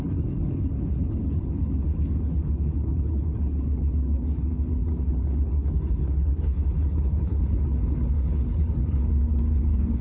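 Steady low rumble inside the cabin of a Boeing 737 MAX on the ground after landing, from the engines and the rolling gear, with a faint held hum. It cuts off abruptly near the end, giving way to a thinner, brighter background noise with some clatter.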